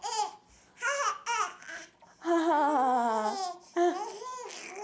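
Baby babbling and laughing: a few short high calls, then one long call that falls in pitch about halfway through, then more laughing near the end.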